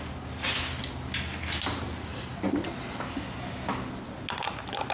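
Metal clinks of a ratchet and socket being handled and fitted onto the rear differential's flange nut, with a quick run of sharp metallic clicks near the end.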